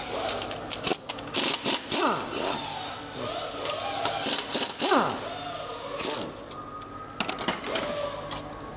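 Sharp metal clinks and rattles of a hand tool and small loose parts against the stripped cast block and crankshaft of a Hyundai D4CB diesel, coming irregularly, some with a short ring.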